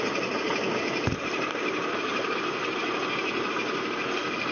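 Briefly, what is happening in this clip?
Electric grinding mill running steadily, grinding dried ginger slices into powder.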